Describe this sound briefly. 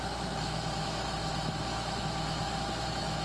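John Deere 644D wheel loader's diesel engine running.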